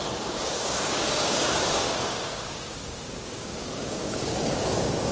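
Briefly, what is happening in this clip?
Sea surf.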